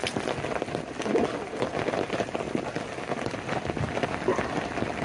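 Rain falling, with many separate drops ticking sharply close by at uneven intervals.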